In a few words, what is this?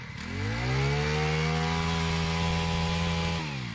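brush cutter engine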